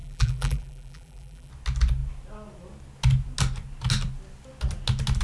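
Typing on a computer keyboard: irregular key clicks, each with a dull low thud, in quick runs broken by short pauses.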